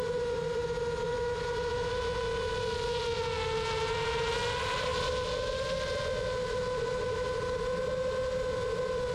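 FPV quadcopter's brushless motors and propellers whining steadily as it cruises, over a constant low rush. The whine dips in pitch about three seconds in and climbs back a second or two later as the throttle eases and picks up again.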